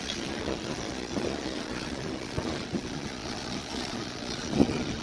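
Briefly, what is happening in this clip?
Loaded covered hopper cars of a freight train rolling past. Steel wheels on the rail give a steady rumble.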